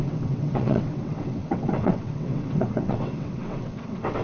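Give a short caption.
Running noise inside a JR 381-series tilting limited-express car at speed: a steady low rumble and hum of the wheels on the track.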